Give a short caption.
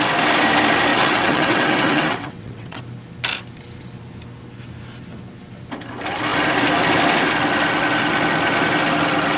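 Electric sewing machine stitching a quarter-inch seam through layered fabric, in two runs.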